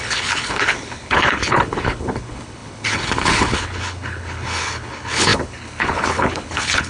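A sheet of printer paper being handled, rustling and crackling in several short, irregular bursts as it is lifted, held up and lowered.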